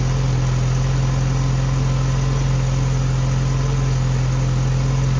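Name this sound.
car engine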